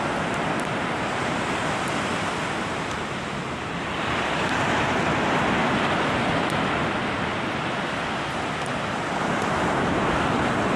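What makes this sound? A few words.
water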